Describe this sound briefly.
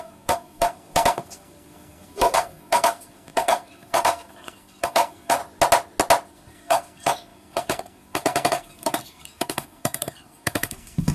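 Hammer blows on a steel chisel driven into a hardwood block, chopping out the mortise for a wooden hand plane's blade: a steady run of sharp knocks, often in quick pairs and triples. The first blow carries a brief metallic ring.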